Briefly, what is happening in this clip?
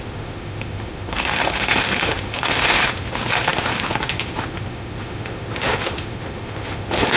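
Clear plastic bags crinkling and rustling in uneven bursts as packets of kit items are handled and shuffled about in a cardboard box.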